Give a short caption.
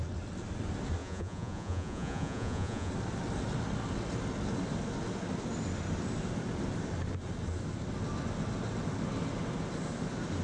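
Electric go-kart running on an indoor track: a steady rumble of motor and tyres.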